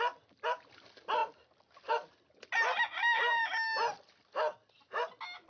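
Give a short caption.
Roosters clucking in a run of short, evenly spaced calls.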